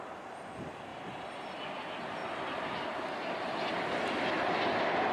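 Air France Boeing 777 on final approach with landing gear down, its jet engines making a steady roar that grows steadily louder as the airliner comes closer.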